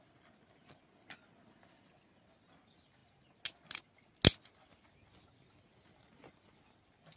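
Dry twigs snapping while a small wood fire is fed. A few sharp cracks stand out against faint outdoor quiet: a pair about three and a half seconds in, then the loudest, a single crack, about half a second later.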